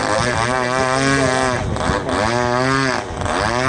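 Single-cylinder two-stroke DLE-20 gas engine of a radio-controlled Big Stick 60 plane in flight, its pitch swooping up and down several times as the plane manoeuvres.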